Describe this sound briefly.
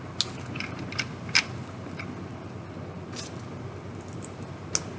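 Plastic LEGO bricks clicking as they are handled and pressed onto a model boat: about a dozen short, sharp clicks at uneven intervals over a steady background hiss.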